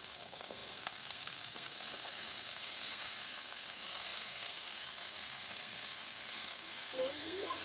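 Chopped carrots, peas, spring onion shoots and potatoes sizzling in hot oil in a wok just after being tipped in: a loud, steady frying hiss.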